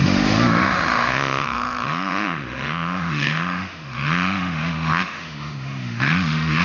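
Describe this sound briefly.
Honda CRF single-cylinder four-stroke motocross bike ridden hard on a dirt track. The engine revs up and drops back over and over with throttle blips and gear changes through jumps and corners.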